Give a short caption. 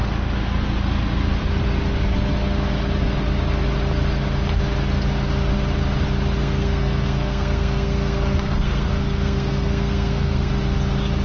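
Engine of a CMC Veryca light van running steadily while driving, with a steady low hum.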